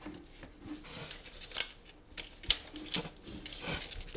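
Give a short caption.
Irregular metal clinks, knocks and scrapes as a car alternator and its mounting bolts are handled and worked into place on a VW 1.9 TDI engine.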